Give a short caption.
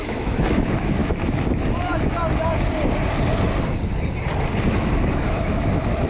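Loud, steady wind buffeting the microphone, with faint shouts and voices.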